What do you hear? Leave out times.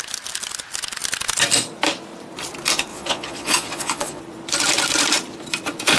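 Irregular clicks and clatters of rusty metal slats and small wooden blocks being pulled apart by hand.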